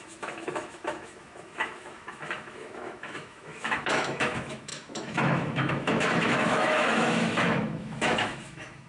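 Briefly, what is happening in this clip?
Steel Helmer drawer and screwdriver being handled during assembly: small clicks and knocks.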